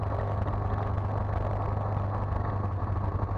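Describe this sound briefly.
Light aircraft's piston engine and propeller running at low, idle-range power, heard from inside the cockpit as a steady drone.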